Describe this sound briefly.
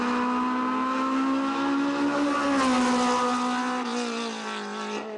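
Fiat X1/9 Dallara 1600 race car's four-cylinder engine at high revs under hard acceleration. The note climbs, drops sharply at each upshift and climbs again, over several separate passes.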